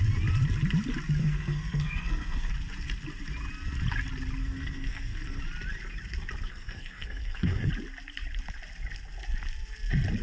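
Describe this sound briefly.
Underwater water noise heard from a camera in the water, with low rumbling and sloshing.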